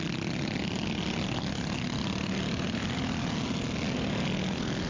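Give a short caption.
Mini bike engines running together at a steady level, a continuous drone.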